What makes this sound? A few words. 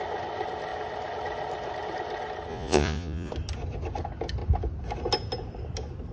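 metal lathe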